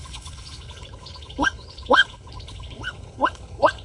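A bird calling in a series of quick, steeply rising notes, five of them starting about one and a half seconds in, roughly two a second. A faint rapid high trill runs behind them.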